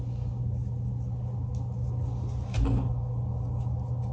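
A single dull thump about three seconds in, over a steady low hum.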